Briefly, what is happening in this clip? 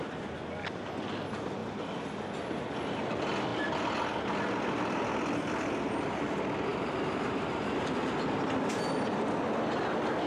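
Freight train rolling on the rails.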